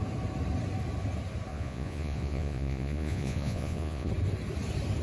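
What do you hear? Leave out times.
Freight train cars rolling past close by: a steady rumble of covered hoppers and tank cars, with the wheels clacking over the rail joints.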